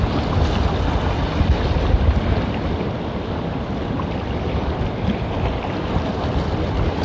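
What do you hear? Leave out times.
River rapids rushing steadily.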